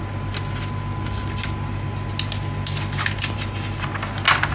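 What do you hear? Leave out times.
Glossy magazine pages being handled and turned.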